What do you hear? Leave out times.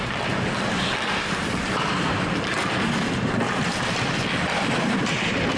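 Ice hockey rink during play: a steady hiss of skate blades scraping and carving the ice, blended with the rink's general din.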